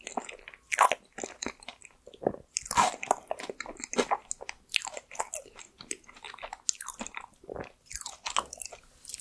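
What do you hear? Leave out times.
Close-miked eating sounds of a person spooning and chewing ice cream cake: wet mouth smacks, chewing and small sharp clicks. Two spells of low rumble.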